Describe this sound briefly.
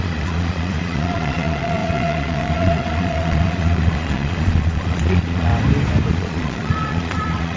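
Steady low rumble of a long train of high-capacity parcel vans rolling past behind a WAG-5HA electric locomotive.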